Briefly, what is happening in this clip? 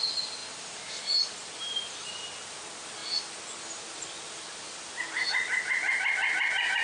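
Birds singing.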